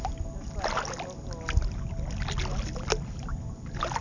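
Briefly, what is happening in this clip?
Kayak paddling: water splashing and dripping off the paddle blades with each stroke, a few sharp knocks, over a low steady rumble.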